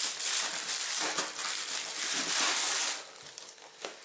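Clear plastic film crinkling and crackling as it is torn and pulled off a wrapped bottle by hand, dying down about three seconds in, with one light knock near the end.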